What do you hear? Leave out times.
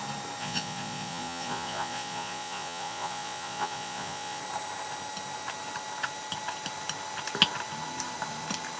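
A person eating spicy instant noodles and spam with chopsticks: irregular soft chewing and mouth clicks. A faint steady hum runs underneath.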